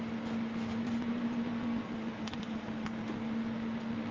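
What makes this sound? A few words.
machine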